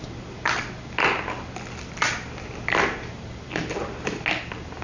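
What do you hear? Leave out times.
Hollow plastic Easter egg knocked about on a hardwood floor and against the baseboard by a kitten.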